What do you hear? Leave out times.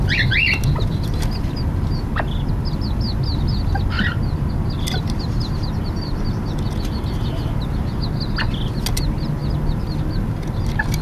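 California quail chicks peeping in short high calls, scattered throughout, with a few lower falling calls from the adult quail, over fast trills of very high chirps and a steady low rumble.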